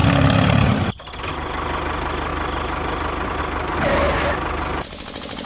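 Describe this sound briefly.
A vehicle engine running, in several segments broken by brief drop-outs.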